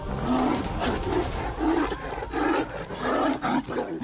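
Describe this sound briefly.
Two tigers fighting, roaring in a rapid series of short, harsh bursts.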